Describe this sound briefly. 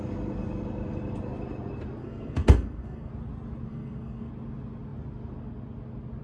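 Electric oven running with a steady hum.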